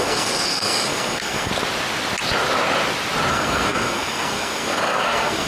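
Clothing rustling as hands rummage through a pile of clothes, with two short, sharp clicks about a second apart.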